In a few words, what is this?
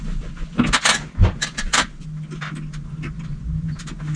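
barn door hardware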